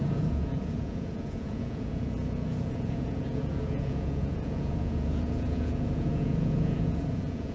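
Inline six-cylinder diesel engine of a MAN NG 313 articulated city bus, heard from inside the bus while riding. The engine note drops about half a second in and rises again around six seconds in as the engine speed changes.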